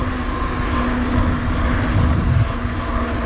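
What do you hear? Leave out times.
Wind rushing over the microphone of a bicycle moving at speed, with the steady rolling hum and rumble of its tyres on an asphalt path.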